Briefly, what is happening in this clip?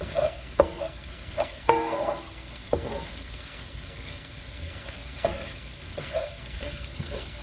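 Wooden spoon stirring and scraping vegetables in a stainless-steel wok, with repeated irregular strokes that make the pan ring briefly, over a steady sizzle of frying.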